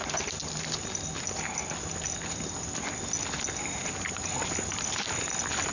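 Footsteps on a gravel trail, an uneven run of short crunches while walking, over a steady high-pitched trill of insects.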